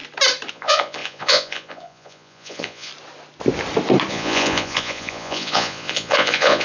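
One-handed trigger bar clamps being tightened onto a workbench edge: a quick run of short, squeaky ratchet clicks as the trigger handles are squeezed, a pause of about two seconds, then more clicks with some handling noise.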